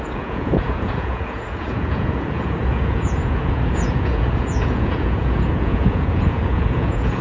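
Distant freight train of intermodal container cars rolling across a long stone arch bridge: a steady low rumble that grows louder about one and a half seconds in.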